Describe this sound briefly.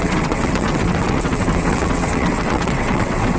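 Steady rush of wind buffeting the microphone over the low rumble of a moving vehicle, without let-up.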